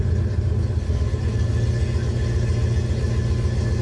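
Pickup truck engine idling with a steady, evenly pulsing low rumble.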